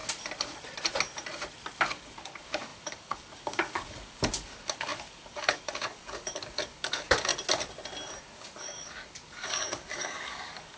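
Irregular light metallic clicks and taps of the long through-bolts being fed through the back cover into a Chevy starter's housing, with one heavier knock near the middle.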